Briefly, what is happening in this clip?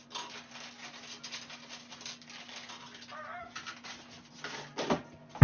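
Small wrapped sweets being set down and spread out on a desk: crinkling wrappers with light clicks and taps, over a faint steady hum.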